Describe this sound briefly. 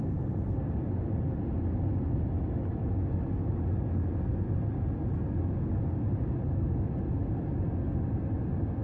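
Steady cabin noise of an Airbus A321 on its landing approach: a constant low rumble of the engines and airflow, heard from a window seat over the wing.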